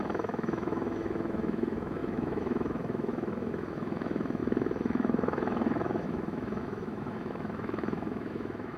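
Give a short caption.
Military helicopter flying and hovering overhead, its rotor and turbine engine running with a steady hum of a few held tones.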